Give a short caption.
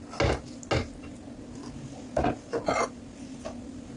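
Spoon knocking against a glass baking dish and a bowl as tomato sauce is scooped and spread: a handful of short, sharp knocks.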